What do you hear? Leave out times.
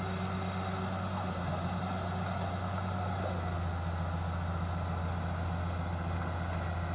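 Diesel engine of a small crawler bulldozer running steadily while its raised blade pushes against a tree trunk.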